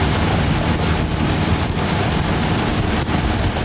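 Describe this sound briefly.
Motorboat engine running steadily at towing speed, with the rush of wind on the microphone and the churning wake behind the boat.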